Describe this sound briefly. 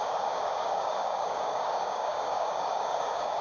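A small home-made furnace running at full heat, with a steady rushing noise from its firing.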